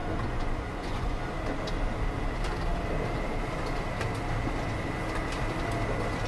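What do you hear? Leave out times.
Layered recordings of a Samsung MultiXPress printer's mechanisms, heavily reverberated to stand in for a mechanized factory: a dense, steady mechanical rumble with a constant high tone and scattered clicks throughout.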